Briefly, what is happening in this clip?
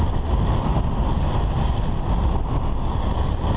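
BMW F10 5 Series sedan lapping a race circuit at speed, heard from inside the cabin: steady engine, tyre and wind noise with a heavy low rumble.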